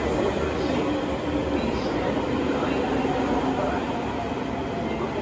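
Electric commuter train pulling slowly into the platform and running past close by, a steady rumble of the cars with a faint whine underneath.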